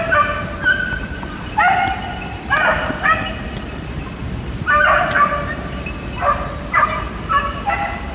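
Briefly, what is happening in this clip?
Rabbit-hunting hounds baying out of sight in the brush, in repeated runs of high yelping cries with short pauses between them: the pack giving tongue as it works a rabbit's scent.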